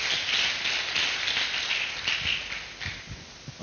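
Audience applauding: a hall full of clapping hands that dies away about three and a half seconds in.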